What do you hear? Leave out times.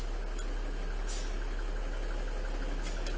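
Diesel engine running steadily at idle.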